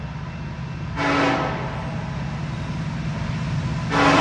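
Horn of an approaching CN diesel freight locomotive: a short blast about a second in, then a long blast starting near the end, over a steady low rumble. The short-then-long pattern is the close of the standard grade-crossing horn signal.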